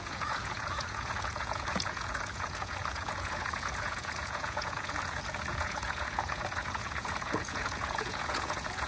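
Hot oil in a pot sizzling and crackling steadily as battered pieces deep-fry in it.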